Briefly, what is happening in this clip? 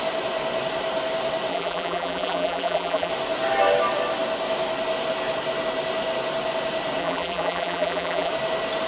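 Steady rushing of a car's air-conditioning blower inside the cabin.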